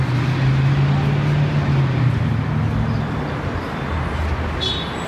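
Street traffic: a nearby motor vehicle's engine runs with a steady low hum over general city noise, its pitch dropping partway through.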